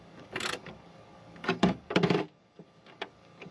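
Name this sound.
hand tool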